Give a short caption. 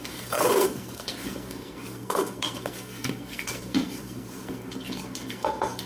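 Fork and hands clinking and scraping on a metal serving tray while eating burger and fries.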